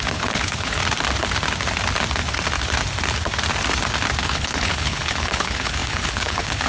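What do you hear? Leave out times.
Steady patter of light rain, many tiny crackling drops, with a faint low hum underneath.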